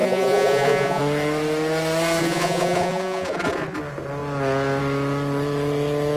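Motorcycle engine accelerating, its pitch rising steadily. About three and a half seconds in it shifts up a gear with a brief dip, then pulls on at a steady, slowly rising note as the bike passes close by.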